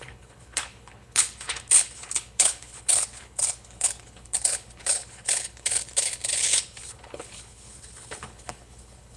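Glossy magazine page being torn out along the spine in a quick series of short rips and crackles, lasting about six seconds before it stops.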